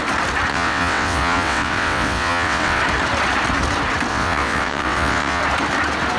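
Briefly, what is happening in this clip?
Human-powered wooden treadwheel snow-cone machine running, its ice shaver grinding ice with a steady coarse hiss over the rumble of the turning wheel.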